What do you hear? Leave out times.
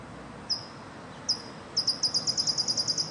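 California towhee calling.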